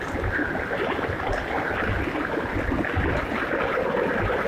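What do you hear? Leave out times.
Steady rain falling on a wet paved street: an even hiss of rain and running water.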